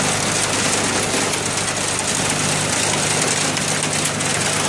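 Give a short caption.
Homemade hydraulic firewood processor running with a steady drone while its splitter pushes a round through the wedge.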